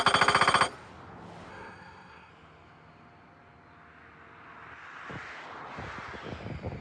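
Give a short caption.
Montana 1000E hydraulic post driver on a Cat 279D3 compact track loader hammering a wooden post.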